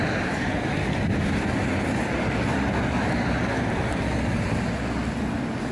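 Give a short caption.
City street ambience in falling snow: a steady hum of road traffic.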